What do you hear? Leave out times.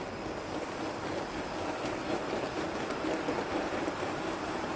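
NZ120-scale model freight train rolling past: a steady rattling rumble of its wagons' small wheels running over the track.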